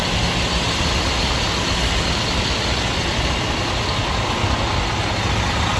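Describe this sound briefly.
Fire engine diesel engines running with a steady low rumble at close range.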